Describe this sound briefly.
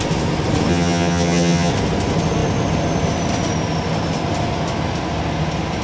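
Double-decker city bus on the move, heard from inside the upper-deck cabin: steady engine and road rumble with a low hum, and a faint high whine that rises and falls a few times.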